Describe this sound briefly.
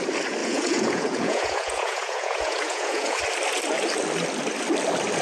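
Steady trickling and rushing of water, even and unbroken, with no low rumble.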